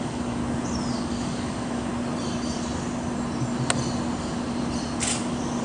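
Distant steady rumble of an Airbus A330-300's GE CF6-80E1 turbofans as the airliner climbs away after takeoff, under a steady low hum. Faint bird chirps come and go, with a sharp click about three and a half seconds in and a brief hiss a second later.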